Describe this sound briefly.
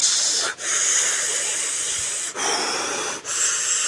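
A man imitating a snake's hiss with his mouth: a run of long breathy hisses broken by short pauses.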